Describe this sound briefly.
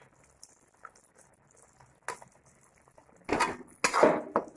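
A spatula scraping and stirring a thick onion-tomato masala around a metal kadhai.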